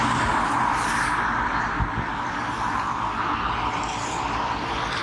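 A car driving past on the road, its tyre noise a steady rush that is loudest at the start and slowly fades.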